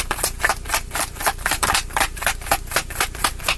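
Tarot deck being shuffled overhand in the hands: a quick, even run of card slaps, about six a second.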